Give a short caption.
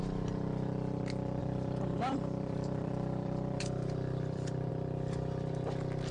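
A boat's engine running steadily, with scattered sharp knocks over it.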